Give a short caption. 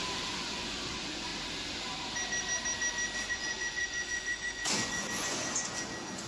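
Rubber-tyred MP14 metro train pulling out.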